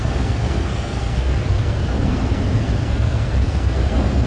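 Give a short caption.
Steady rushing of water with a deep rumble underneath, at the water wheel that drives the saltworks' old brine pumps.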